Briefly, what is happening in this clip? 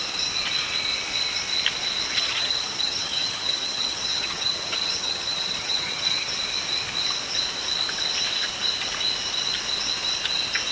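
Steady insect chorus of tropical forest, a high pulsing trill that runs on without a break.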